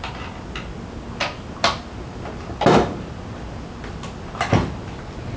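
Scattered clicks and taps of a cable plug being handled and pushed into a jack on a V8 USB sound card, about six in all, the loudest about halfway through.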